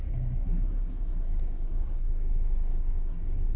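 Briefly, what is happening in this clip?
Steady low rumble of a car driving along a town street, broken by a few brief, louder low thumps.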